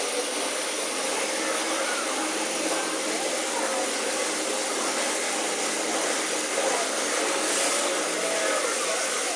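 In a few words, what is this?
steam locomotive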